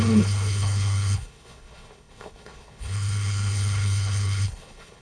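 Mobile phone vibrating in a jeans pocket: two long buzzes of about a second and a half each, with a pause between, like an incoming call. A man groans briefly at the start.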